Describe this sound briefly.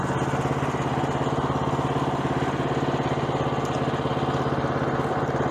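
Small gas engine of a Woodland Mills portable bandsaw sawmill running steadily at a constant speed.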